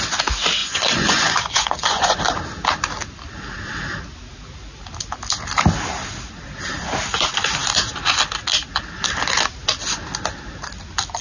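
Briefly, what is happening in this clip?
Foam adhesive dots (Stampin' Up! Dimensionals) being peeled one by one off their backing sheet and pressed onto paper: faint small peeling rustles and light taps.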